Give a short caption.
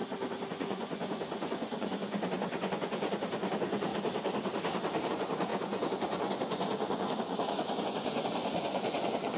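4MT steam locomotive hauling a passenger train, its exhaust growing louder as it approaches.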